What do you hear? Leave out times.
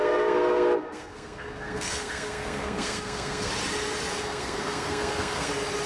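Horn of a Siemens ALC-42 Charger diesel-electric locomotive.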